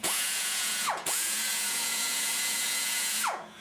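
Pneumatic die grinder porting the exhaust port of a cast iron small-block Chevy cylinder head, shaping the cloverleaf: a high air-tool whine with hiss that spools up, drops and picks up again about a second in, runs steady, then winds down near the end.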